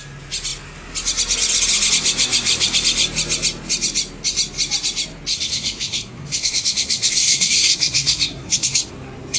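Fledgling birds giving begging calls: a fast, rasping run of high-pitched pulses in several long bouts, each broken off by a short pause.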